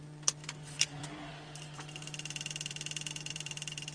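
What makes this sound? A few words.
aerosol spray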